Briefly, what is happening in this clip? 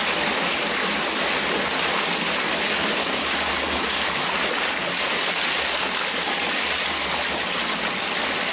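Water running steadily over and through a small concrete weir, a continuous rushing and trickling.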